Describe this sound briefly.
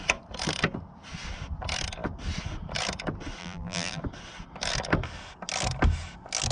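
The plastic oil filter housing cap is threaded back onto the engine by hand.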